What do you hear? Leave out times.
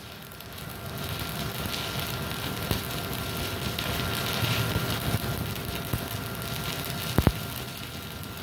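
Stick (shielded metal arc) welding arc with a 2.6 mm electrode, crackling and sizzling steadily with a few sharp spatter pops.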